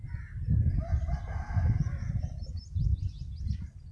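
A rooster crows once, starting about a second in and lasting just over a second. Under it are low rumbling noise and faint crisp clicks from the dog chewing dry cattle feed.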